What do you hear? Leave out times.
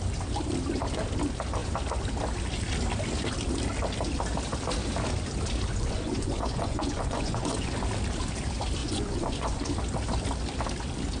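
A temple water wheel turning.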